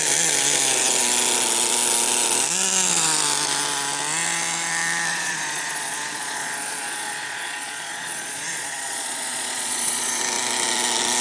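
Redcat Volcano S30 nitro RC truck's small two-stroke glow engine revving up about two and a half seconds in as the truck pulls away, then buzzing steadily, fading as it moves off and growing louder again near the end. The engine is running rich, its high-speed needle not yet leaned out.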